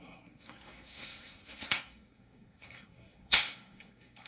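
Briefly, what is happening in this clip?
A Joilcan camera tripod being handled: sharp plastic clicks and snaps from its leg locks and fittings as a leg is worked and pulled out, about five clicks spread out.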